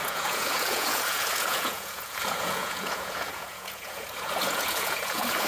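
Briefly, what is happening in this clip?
Small, gentle bay waves lapping and trickling against rocks and a pebbly shore.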